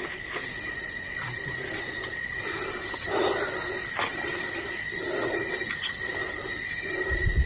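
Crickets trilling steadily in night forest, with a soft low sound repeating about once a second. A single click about four seconds in, and a few low thumps of movement near the end.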